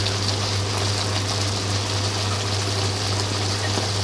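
Eggplant and tofu sizzling and simmering in a frying pan with a little water, heating up towards the boil: a steady hiss, with a steady low hum underneath.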